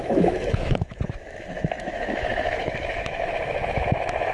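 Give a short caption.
Underwater recording of a diver going down.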